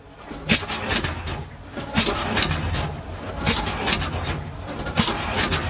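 Automatic capping machine on a bottle packing line at work: sharp mechanical clacks, mostly in pairs about every second and a half, over a steady low machine hum.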